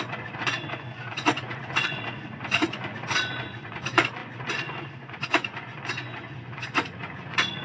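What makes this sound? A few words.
metal clinks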